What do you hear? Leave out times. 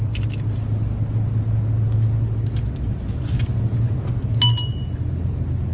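A steady low rumble, like a machine or engine running nearby, with faint clicks and rustles of tape being worked around a cable.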